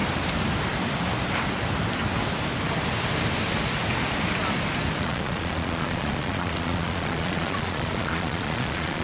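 A steady, even rushing noise with a fluctuating low rumble underneath and a few faint scattered ticks.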